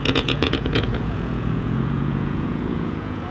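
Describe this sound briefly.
Several BMW M cars with twin-turbo V8s accelerating hard one after another, the revs climbing and dropping through gear changes.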